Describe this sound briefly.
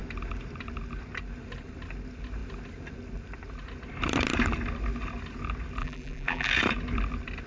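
Onboard sound of a Thistle sailing dinghy under way in a fresh breeze: steady rushing wind and water noise, broken at irregular intervals by about six loud, short bursts of noise, as gusts and waves hit the boat and the camera.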